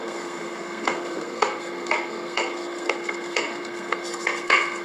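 A chef's knife cutting down through a baked eggplant lasagna, its blade clicking sharply against the glass baking dish about twice a second from about a second in. A steady low hum runs underneath.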